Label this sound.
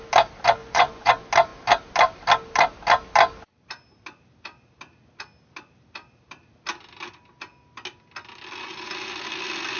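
ticking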